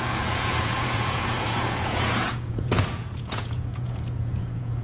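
Hand torch flame hissing steadily as it heats a stuck injector cup in a vise, cutting off abruptly about two and a half seconds in. A sharp metal clank follows about three seconds in, then a few lighter clicks of locking pliers gripping the part. A steady low hum runs underneath.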